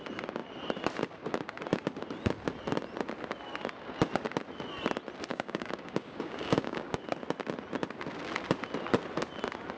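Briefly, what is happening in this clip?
Fireworks display: many shells bursting in rapid succession, a dense, continuous run of bangs and crackling.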